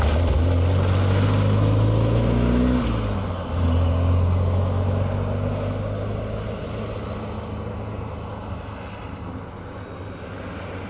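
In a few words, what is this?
car engine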